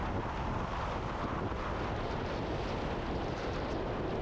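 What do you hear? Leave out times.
Steady wind rushing over the microphone of a skier moving downhill at speed, with skis sliding over the snow underneath.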